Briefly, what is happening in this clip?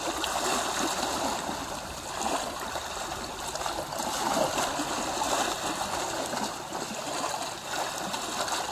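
Small waves lapping and gurgling close to the microphone, in an uneven wash.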